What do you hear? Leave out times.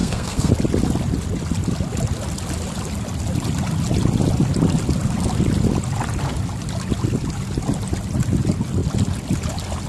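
Water running and trickling along the hull of a J24 sailboat under sail, with wind buffeting the microphone.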